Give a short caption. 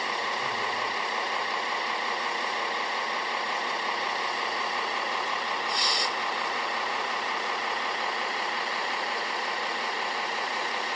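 Radio-controlled model dump trucks running with a steady electric whine and engine-like drone from their motors and sound units.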